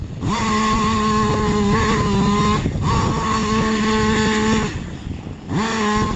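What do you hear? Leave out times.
Battery-powered Husqvarna top-handle chainsaw cutting in short bursts, its motor whine starting and stopping abruptly with no idle between cuts.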